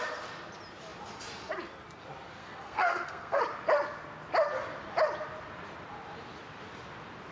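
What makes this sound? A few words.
dog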